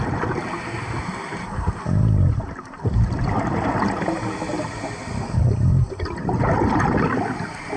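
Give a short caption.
Underwater sound of scuba diving: a diver's regulator breathing.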